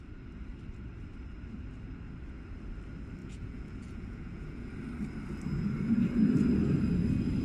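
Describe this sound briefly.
City trams running on street track: a steady low rumble of wheels on rails.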